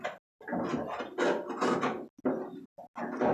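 Needle-nose pliers working a small sheet-metal patch strip straight against the edge of a VW Beetle deck lid: a string of irregular short metal scrapes and clicks.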